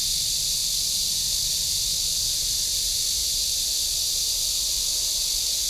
Jianguo 9th Vil., Dayuan Dist. - take off
Cicadas and Birds sound, Near the airport runway, take off